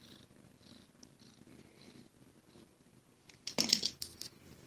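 Ragdoll cat purring close to the microphone, a steady low rumble. About four seconds in, a brief loud rustle with a few clicks.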